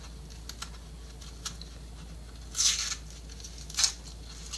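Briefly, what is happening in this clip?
Dry onion skin crinkling and tearing in short scratchy bursts as the papery outer layer of a white onion is peeled off by hand.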